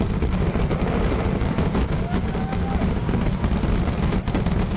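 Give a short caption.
Fireworks display firing a dense, unbroken barrage of bangs and crackles, so rapid that they run together into one continuous loud din.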